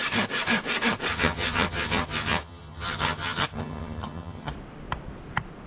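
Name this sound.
hand saw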